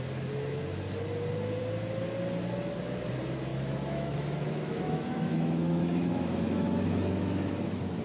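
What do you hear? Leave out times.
Engine and drivetrain of a road vehicle heard from inside the cabin while it accelerates.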